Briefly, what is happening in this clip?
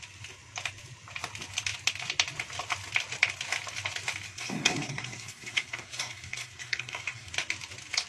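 Eggplant slices frying in a hot non-stick wok.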